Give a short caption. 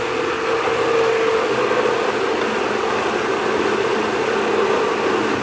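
Vitamix blender starting after two clicks and running steadily, puréeing thick roasted pumpkin pulp with no added water.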